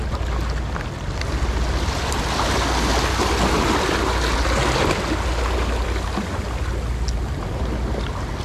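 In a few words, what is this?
waves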